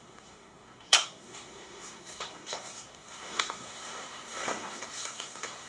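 A single sharp click about half a second in, then a run of soft rustles and small clicks as a backpack is shifted off a shoulder and handled by a bed.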